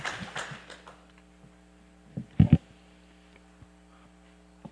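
Steady electrical hum, with shuffling that dies away in the first second and a couple of low thumps about two and a half seconds in.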